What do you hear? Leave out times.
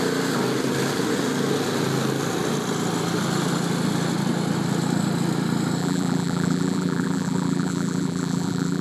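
1978 Ariens two-stage snowblower's engine running steadily while it throws snow, growing gradually fainter as the machine moves away.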